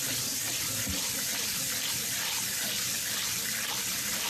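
Kitchen sink pull-out sprayer running steadily into a stainless steel bowl of water and rice, the spray splashing into it as sushi rice is rinsed of its starch.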